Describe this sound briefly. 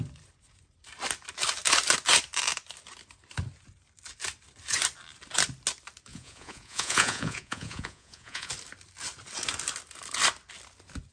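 Green husks being torn and peeled off an ear of fresh sweet corn by hand, in a long series of irregular rips.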